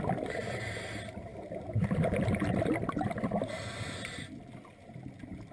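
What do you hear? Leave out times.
A scuba diver breathing through a regulator, heard underwater.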